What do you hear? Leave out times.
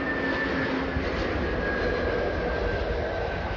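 Airbus A321neo's CFM LEAP-1A turbofan engines on landing approach.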